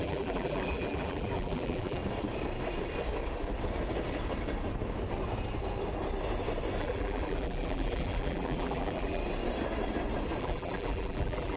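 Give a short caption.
Freight cars of a long mixed freight train rolling past at close range: a steady rumble and rattle of steel wheels on the rails.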